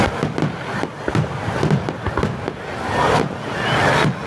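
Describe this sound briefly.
Aerial firework shells bursting in quick, irregular succession: a rapid string of sharp bangs and booms, over a hiss that swells between them.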